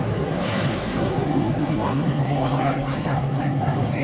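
City bus running, heard from inside the cabin as a steady low drone, with a brief hiss about half a second in.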